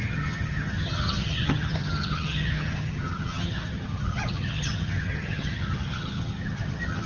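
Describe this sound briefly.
Outdoor ambience of birds chirping and calling over a steady low hum.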